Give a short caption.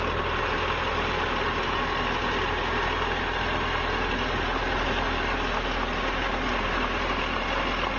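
Small crawler dozer's diesel engine running steadily under load as it pushes soil and stone with its blade.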